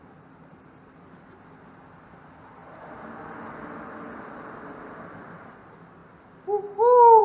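A bird's loud hooting call near the end: a short note, then a longer one that rises briefly and falls away in pitch. Before it, a faint rushing noise swells and fades.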